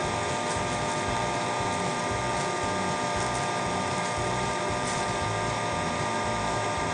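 Wood lathe running steadily at about 3000 RPM, a steady motor whine with several held tones over a mechanical hum.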